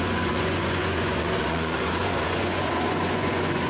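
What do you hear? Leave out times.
Kubota L5018 tractor's diesel engine running steadily while it pulls a rotary tiller through the soil.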